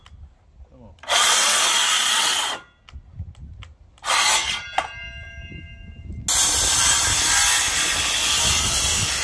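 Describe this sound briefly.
A few sharp knocks of lumber being handled.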